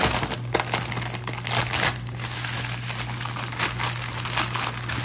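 Clear plastic bags of diamond-painting drills being handled and folded, crinkling in irregular bursts with sharp crackles, over a steady low hum.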